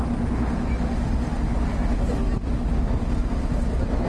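Sakurajima car ferry's engines running steadily under way, a constant low drone with a steady hum, with wind noise on the microphone.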